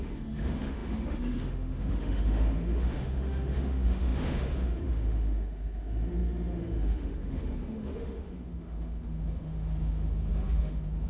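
Diesel engine and Allison automatic gearbox of an Alexander Dennis Enviro200 single-deck bus running, heard from inside the passenger saloon: a steady low drone with some rattling in the first half.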